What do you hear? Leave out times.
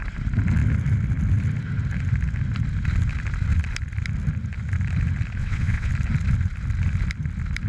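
Wind rushing over the microphone of a camera worn by a snowboarder on a fast run, mixed with the board scraping and hissing over packed snow. The rush dips and swells again a couple of times.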